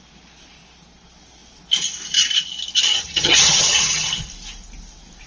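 Water released from a washing machine tap on plastic water pipes, draining into a bowl, to empty the pipework. It starts about two seconds in with a hiss and a thin whistle, swells into a louder rush for about a second, then tails off.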